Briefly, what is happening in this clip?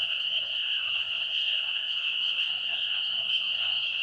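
Dense night chorus of spring peepers, their high peeps blending into one continuous shrill ring, with a softer layer of other frog calls beneath.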